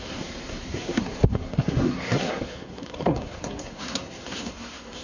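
A few scattered knocks and clicks with clothing rustle as a person moves at a car's open driver's door and seat. The engine is not running.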